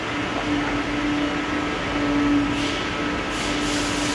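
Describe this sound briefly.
Machinery running steadily: an even mechanical noise with a constant mid-pitched hum.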